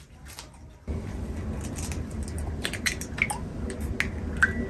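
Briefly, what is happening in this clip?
Scissors snipping a sheet of nori, faint.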